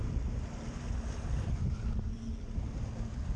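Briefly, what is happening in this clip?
Wind buffeting the microphone over the rush of water from a moving boat's wake, with a faint steady hum coming and going underneath.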